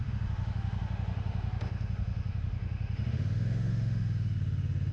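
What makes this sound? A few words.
motorcycle engine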